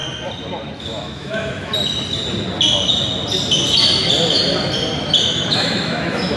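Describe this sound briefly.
Basketball game in a gymnasium: a ball bouncing on the court and scattered knocks from play under steady shouting and chatter from players and the crowd.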